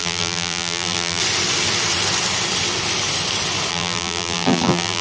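Chicken and tomato masala sizzling steadily in a nonstick frying pan with a little water added to soften the tomatoes. Two quick knocks come near the end.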